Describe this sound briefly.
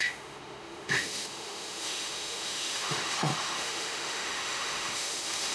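Cooking sounds.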